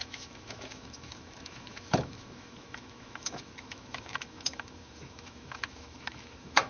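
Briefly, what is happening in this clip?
Irregular clicks, taps and light rattles of metal and plastic parts as a fuel rail with four injectors is worked down into the injector holes of a 2.4 L Ecotec engine's intake manifold, with hoses and wiring pushed aside.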